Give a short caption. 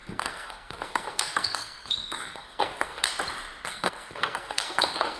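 Table tennis rally: a celluloid-type plastic ball clicking off the rubber of two rackets and bouncing on the table in a quick, steady back-and-forth of sharp ticks.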